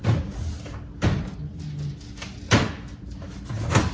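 Four sharp knocks, each a second or so apart, of containers being set down and handled on pantry shelves.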